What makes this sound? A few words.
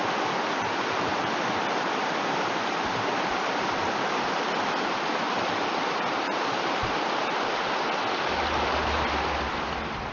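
rushing noise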